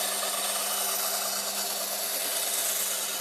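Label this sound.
band saw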